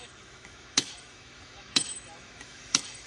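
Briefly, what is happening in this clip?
Sledgehammer striking a wooden-handled hot chisel held on a freshly poured, still-glowing thermite rail weld.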